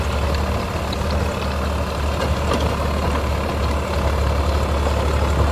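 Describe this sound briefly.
Deutz-Fahr tractor's diesel engine running steadily under load while it drives a rotary tiller through the dry field, a continuous low hum with an even rushing noise over it.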